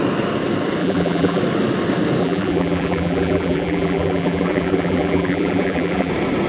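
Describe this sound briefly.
Handheld butane blowtorch burning steadily with a loud, even flame noise.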